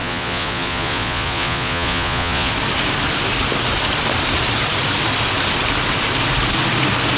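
Small forest stream rushing steadily over little cascades.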